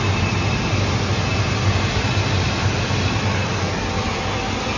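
Tractor engine running steadily while pulling a grain cart, heard from inside the cab as a low, even drone.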